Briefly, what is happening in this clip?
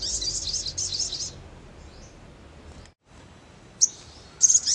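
Male olive-backed sunbird singing.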